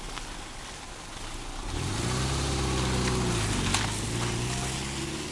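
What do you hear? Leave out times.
A car's engine drawing near.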